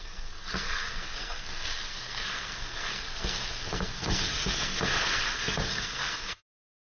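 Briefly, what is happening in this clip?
Eggs and steak pieces sizzling in a frying pan.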